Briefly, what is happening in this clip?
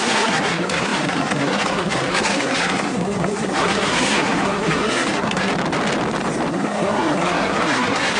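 Strong wind buffeting the microphone over the steady running of a motorized outrigger boat (bangka) pushing through rough open sea, with waves and spray against the hull.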